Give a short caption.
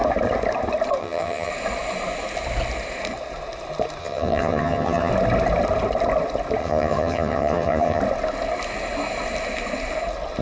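Scuba regulator breathing heard underwater.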